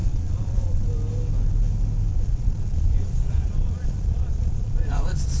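Steady low rumble of a car's cabin at speed: engine and tyres on wet pavement.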